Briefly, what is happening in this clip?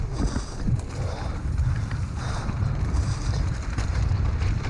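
Mountain bike descending a dirt singletrack at speed: wind buffeting the camera's microphone over the rattle of the bike and tyres on the trail, with scattered sharp knocks from bumps.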